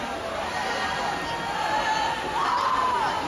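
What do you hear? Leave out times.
Crowd of spectators calling out and cheering, many voices overlapping indistinctly over a steady wash of background noise.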